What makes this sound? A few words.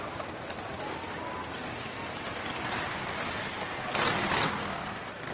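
motorcycle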